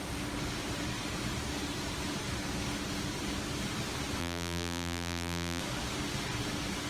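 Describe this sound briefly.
Artificial-turf backing coating line running.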